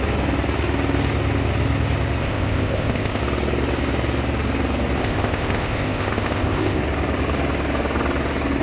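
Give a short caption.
Helicopter hovering overhead while lifting a load on a long line: a steady, fast rotor beat over the engine noise.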